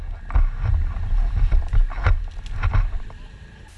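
Muddy stream water splashing and sloshing in several short bursts over a low rumble. The sound fades near the end.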